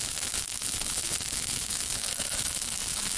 After a swim in the pond there's nothing like a sizzling campfire.
Connacht, Republic of Ireland, 9 June 2013